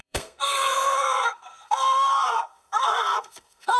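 A sharp whack of a stick striking a man, then the man crying out in loud, long, high-pitched yells, three in a row with a fourth starting at the end.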